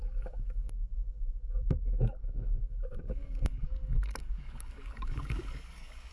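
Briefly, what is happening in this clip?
Seawater sloshing and splashing close to the microphone as someone wades in the sea with a hand net, with a heavy low rumble of moving water and several sharp knocks.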